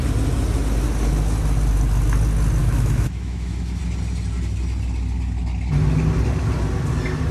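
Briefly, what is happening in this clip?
Classic Mopar V8 muscle cars rumbling as they drive slowly past, with deep exhaust burble and some revving. The sound changes abruptly a few times as it jumps between cars.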